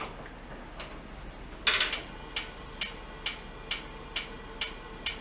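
Hardwick gas range's stovetop spark igniter clicking repeatedly, about twice a second from about two seconds in, while the burner fails to light: it sparks but the gas won't ignite.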